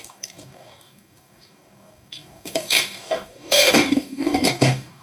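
Metal kitchen utensils clinking and clattering: a few sharp clinks about two and a half seconds in, then a longer run of clatter around four to five seconds.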